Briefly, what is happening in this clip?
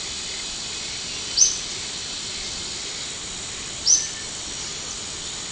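Outdoor ambience: a steady high insect drone.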